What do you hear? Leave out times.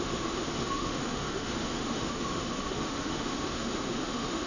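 Large band sawmill running steadily with a constant high whine, its blade sawing an old acacia plank fed on the carriage.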